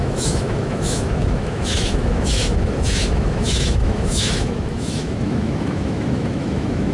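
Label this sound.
swishing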